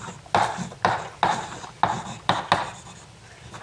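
Chalk writing numbers on a blackboard: a run of sharp taps about half a second apart as each stroke lands, falling quiet near the end.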